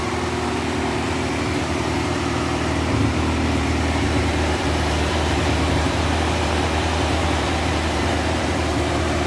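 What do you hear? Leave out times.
Freshly built air-cooled VW Type 1 flat-four, a 2054cc stroker, running steadily about 18 minutes into its cam break-in run.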